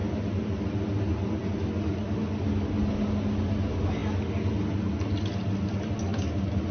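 Thick jaggery-and-ghee syrup being poured and scraped with a ladle from a steel pot into a steel bowl, over a steady low hum.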